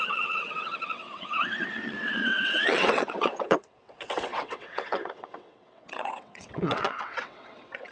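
Electric RC monster truck's motor and drivetrain whining steadily, stepping up in pitch under throttle and rising sharply before cutting off about three seconds in. Scattered clicks and scrapes follow as the truck is handled.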